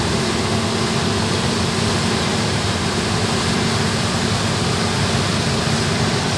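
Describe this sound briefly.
Claas combine harvester and tractor running side by side as the combine unloads grain through its auger into a trailer.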